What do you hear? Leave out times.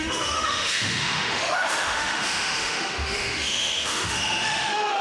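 Badminton rally: racquets strike the shuttlecock in a series of sharp hits, and players' shoes move on the wooden court floor, with voices echoing around a large sports hall.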